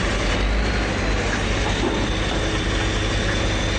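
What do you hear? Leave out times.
Car crusher's engine and hydraulic press running steadily as the crushing lid presses down on a stack of cars, with a high whine over the engine.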